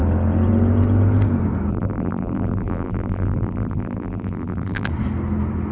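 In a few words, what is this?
boat motor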